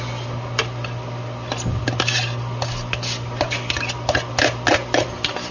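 A metal spoon scraping and clicking against a plastic tub as cottage cheese is scooped out into a mixing bowl, the sharpest scrapes coming in a run past the middle. Under it a washing machine hums steadily, running noisily.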